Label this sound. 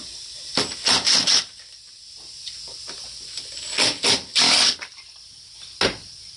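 cordless drill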